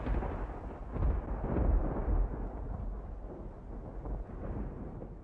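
Deep rolling thunder rumble, swelling again about two seconds in and then slowly dying away.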